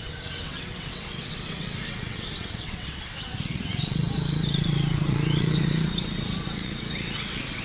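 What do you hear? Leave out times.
Many caged songbirds chirping, trilling and whistling at once, their songs overlapping.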